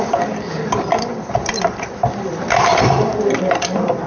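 Black walnuts being cracked in a strong lever nutcracker: scattered clicks and creaks of the mechanism and shell, with a louder crunching crack about three seconds in as a hard shell splits.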